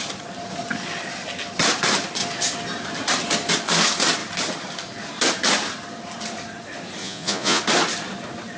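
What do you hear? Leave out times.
Mylar foil birthday balloon being struck by spinning ceiling fan blades: sharp crinkly slaps, mostly in pairs.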